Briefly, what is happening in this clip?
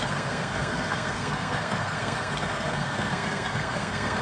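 Niche Zero single-dose conical-burr grinder grinding a 15.8 g dose of coffee beans.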